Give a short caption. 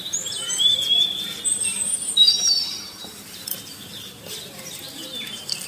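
Birds chirping and calling, short high whistled notes and little glides scattered throughout over a faint background hiss.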